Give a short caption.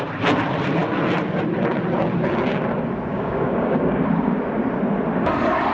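A MiG-29 fighter's twin turbofan engines flying an aerobatic display: a loud, continuous jet noise with a sweeping, phasing quality as the aircraft moves across the sky.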